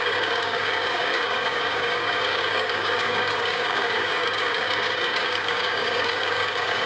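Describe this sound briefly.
Metal lathe running steadily, its headstock gears giving a constant rattling whir.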